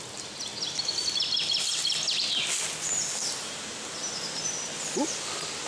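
Forest songbird singing a quick trilling phrase about half a second in, followed by thin high whistles, over quiet woodland ambience with the faint rustle of dry leaf litter being moved by hand.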